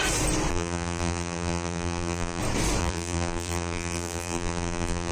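A few soft taps and rustles of fried onions being scattered over the rice in a kadai, over a steady background hum.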